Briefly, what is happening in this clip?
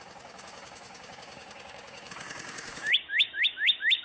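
Repeated bird-like chirping, clusters of quick rising chirps alternating with lower whistled notes, looped in an identical pattern.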